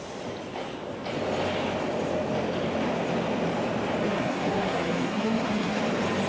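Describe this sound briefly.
London Underground battery-electric locomotives running in along the platform track: steady rail and wheel noise with a low hum.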